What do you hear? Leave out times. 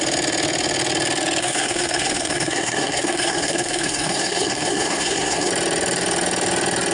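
Small Stirling engine running steadily at full speed on an oxyhydrogen (HHO) torch flame, a continuous mechanical whir over the hiss of the flame.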